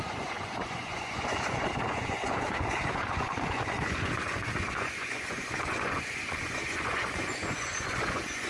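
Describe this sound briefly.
A passing train, its wheels clattering steadily over the rails.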